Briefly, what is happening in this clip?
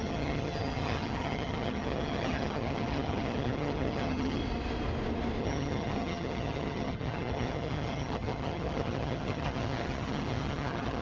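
Autorack freight cars of a CN train rolling past steadily: a continuous rumble of steel wheels on rail with clicking over rail joints.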